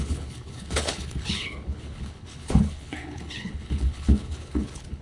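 Lilac point Siamese kitten giving two faint, high mews that slide downward, about one and a half and three and a half seconds in, among soft thumps as it pounces on a feather wand toy.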